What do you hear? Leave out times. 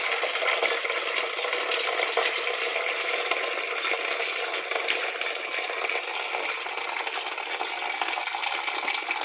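Hot water poured steadily from a kettle into a cloth coffee filter, splashing onto the grounds as the coffee drips into the pot below.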